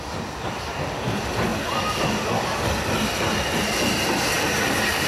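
A steam train, the D49 4-4-0 locomotive Morayshire with its coaches, running along the station line. Its rumble of wheels on the rails grows steadily louder as it draws near.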